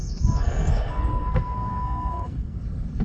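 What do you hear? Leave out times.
Baitcasting reel's spool spinning as line pays out on a cast.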